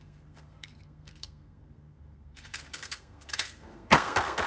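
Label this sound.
handgun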